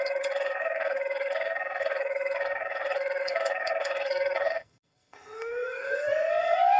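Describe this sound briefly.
Recordings of civil defense warning sirens played back to back. First a multi-tone siren winds up and holds a steady chord.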